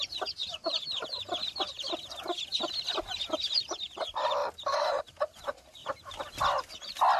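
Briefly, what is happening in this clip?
Chickens clucking over a constant chorus of high, rapid peeping from chicks.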